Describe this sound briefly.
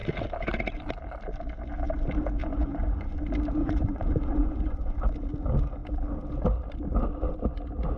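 Underwater sounds picked up by a diver's action camera: a steady low rumble of water moving against the camera, gurgling, and scattered knocks from handling the spear and catch, with a few short quieter gaps.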